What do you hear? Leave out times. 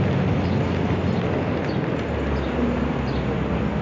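Outdoor traffic noise fading away as a vehicle passes off.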